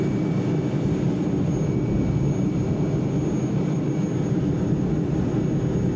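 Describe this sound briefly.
Heavy engine running steadily, a constant deep drone with a thin high whine over it.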